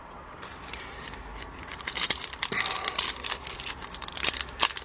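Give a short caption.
Foil wrapper of a hockey card pack being crinkled and torn open by hand: a run of sharp crackles.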